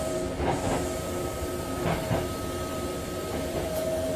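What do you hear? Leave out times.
Ex-Hankyu electric train heard from inside the car.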